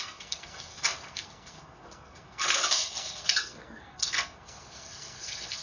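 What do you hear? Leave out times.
Steel tape measure being pulled out and worked along a riveted metal aircraft spar: a run of metallic clicks and rattles.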